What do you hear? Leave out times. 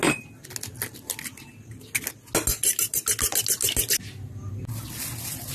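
An egg cracked on the edge of a ceramic bowl with two sharp taps.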